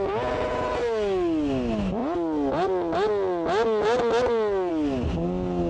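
Kawasaki ZX-6R's inline-four engine through an SC Project slip-on exhaust, revved hard: the pitch climbs steeply and drops back several times in quick succession, then falls away and settles to a steady lower note about four and a half seconds in.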